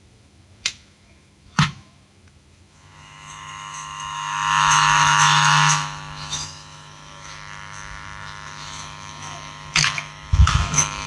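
Speakers driven by a PAM8403 mini amplifier kit giving out a steady electrical buzz that swells and fades over a few seconds, after two sharp clicks as it is connected: the kit's ground connection is broken. A click and some handling knocks follow near the end.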